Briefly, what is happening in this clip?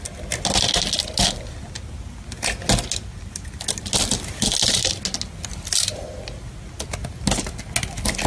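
Utility knife blade cutting and shaving into a dry, crumbly bar of soap: crisp scraping and crunching in irregular bursts as curls and flakes break away.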